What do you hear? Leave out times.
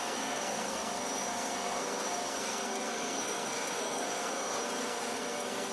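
MK-65 screw oil press running steadily while pressing nigella (black cumin) seed, a constant machine hum with a thin, steady high whine over it.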